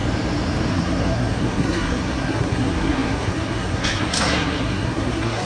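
Steady machine-hall background noise from a CNC machine factory floor: a constant low hum with a brief hiss about three and a half seconds in.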